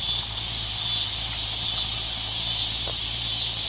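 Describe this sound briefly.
A chorus of insects calling.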